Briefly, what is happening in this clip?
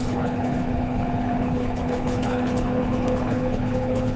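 A BYD K9UB battery-electric bus in motion, heard from the passenger cabin: a steady low hum and road rumble.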